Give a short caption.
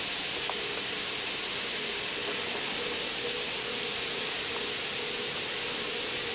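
Steady machinery noise of a factory floor running induction furnaces.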